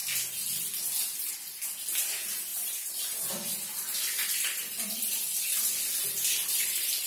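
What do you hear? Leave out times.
Water running in a stream from a wall tap and splashing onto a pug and the tiled floor as the dog is rinsed.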